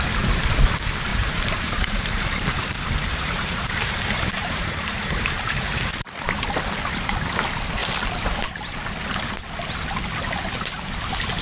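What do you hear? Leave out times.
Steady rush of a small stream, with scattered sharp crackles and pops from a wood fire.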